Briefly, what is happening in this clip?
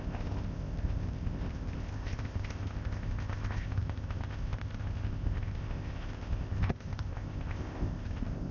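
Wind buffeting a helmet-mounted GoPro's microphone as a mountain bike rolls fast down a dirt trail, with frequent sharp knocks and rattles from the bike over bumps.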